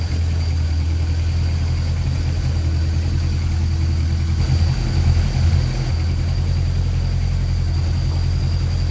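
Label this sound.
car engine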